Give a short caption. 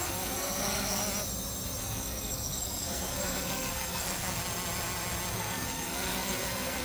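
Quadcopter's electric motors and propellers buzzing in flight.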